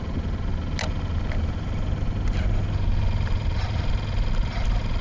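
Steady low rumble of wind and tide-driven water moving around a kayak, with one sharp click about half a second in and a few faint ticks after.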